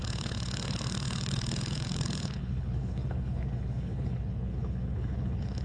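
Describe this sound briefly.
Log truck's engine labouring slowly through deep mud, a steady low drone. Several short high-pitched squeals come and go over it.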